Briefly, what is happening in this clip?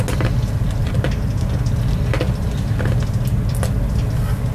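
Close-up mouth sounds of someone chewing and sucking on candy.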